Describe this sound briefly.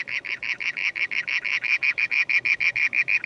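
A frog calling: a fast, evenly pulsed trill that starts with a few short stutters.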